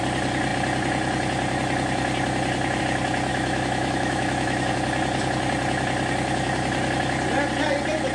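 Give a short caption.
Massey Ferguson GC1723E sub-compact tractor's three-cylinder diesel engine running steadily while the front loader is worked to release the bucket from its quick-attach.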